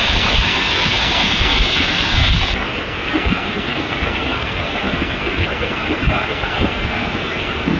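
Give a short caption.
Water pouring over a dam's overflow spillway and churning white below it.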